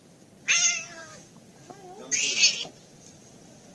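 A domestic cat yowling twice: loud, drawn-out meows about a second and a half apart. These are the distress cries of a cat caught by a boa constrictor.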